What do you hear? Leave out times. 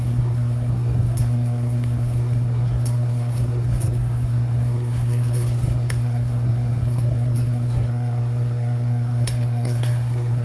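A steady low hum.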